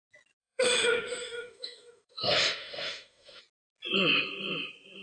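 A man clearing his throat and coughing close to a microphone, in three short, faint bursts about a second and a half apart, during a pause in Quran recitation.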